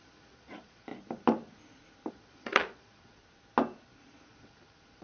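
Light, irregular clicks and taps of metal tweezers and a small copper cabochon being handled on a cutting mat, about ten in all, with a few sharper ones in the middle.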